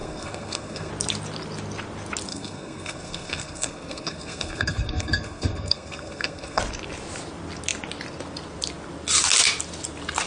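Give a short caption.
Close-miked eating sounds: Paldo bibimmyeon cold spicy noodles being chewed.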